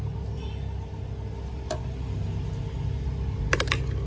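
Steady low electric hum of an aquarium air pump, with a few short splashes and clicks from a hand net moving in a bucket of water, the loudest just before the end.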